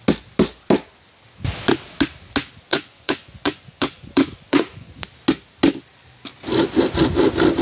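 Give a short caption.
Claw hammer driving small nails into a plywood cover on a small wooden boat, in runs of sharp blows with short pauses between.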